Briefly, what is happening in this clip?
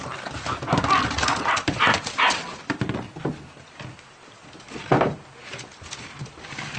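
Gordon Setter puppies at play.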